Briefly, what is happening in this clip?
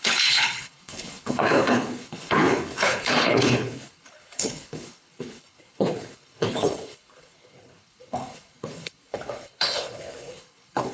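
Irregular knocks, scrapes and clatter from handling a spirit level and tools against a white plastic 55-gallon drum sitting on a small steel wheeled frame, while the drum is checked for level.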